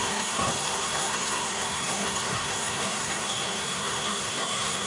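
Stand mixer running steadily as it whips meringue: a constant motor whir with a thin high whine on top.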